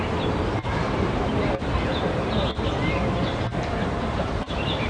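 Steady low background rumble with faint, distant human voices and a few faint high chirps.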